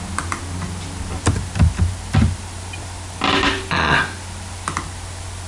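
Computer keyboard keys clicking: a few single taps, then a quick cluster of presses near the middle, as text is deleted. A low steady hum runs underneath.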